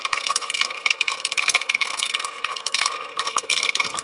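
Screwdriver backing screws out of a plastic toy tank's body, making rapid, irregular clicks and small rattles.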